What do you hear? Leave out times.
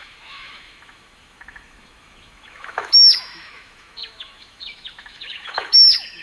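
Male musk duck display.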